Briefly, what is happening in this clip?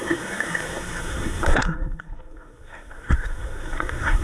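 Underwater sound through a speargun-mounted camera.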